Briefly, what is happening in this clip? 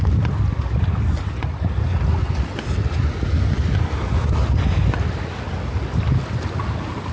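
Wind buffeting the microphone: a gusty low rumble that swells and fades unevenly, with a few faint ticks.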